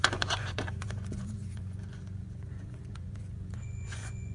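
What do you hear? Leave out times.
Scraping and clicking of hands and phone rubbing against corrugated plastic wire loom and wires, over a steady low hum.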